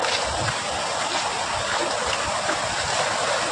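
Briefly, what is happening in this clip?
Steady rushing of running water, an even hiss, with a few faint footfalls and grass rustling.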